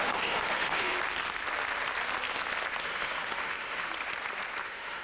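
Theatre audience applauding, a dense patter of clapping that thins out and fades toward the end.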